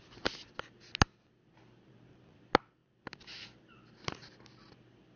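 A handful of sharp clicks and taps over faint room noise, from walking with a handheld phone across a wooden floor.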